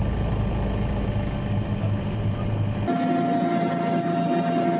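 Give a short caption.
Steady drone of an aircraft's engines and rotor or propeller heard from on board, a low hum with a few steady tones on top.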